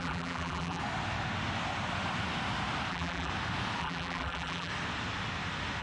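Jet airliner engine noise on the airfield: a steady rushing sound over a low rumble.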